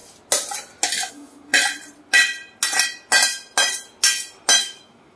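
Steel spoon scraping and knocking against a stainless steel kadhai as roasted gram flour is scraped out, about two strokes a second, each with a brief metallic ring. The strokes stop near the end.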